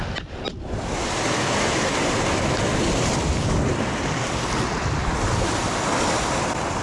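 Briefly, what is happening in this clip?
Sea waves washing against rocks.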